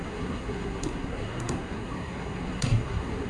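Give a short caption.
Computer mouse buttons clicking faintly a few times.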